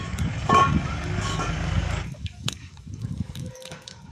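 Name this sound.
wood fire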